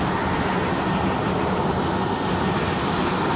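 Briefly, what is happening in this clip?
Bombardier Challenger business jet's turbofan engines running steadily as it taxis past, with a whine over the jet noise.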